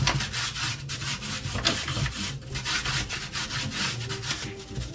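Hand brush scrubbing an air cooler's removable slatted filter panel in quick, repeated strokes to clean off the dust.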